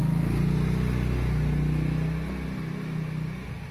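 A motor vehicle's engine running close by, a steady low hum that starts suddenly, eases off after about two seconds and fades out.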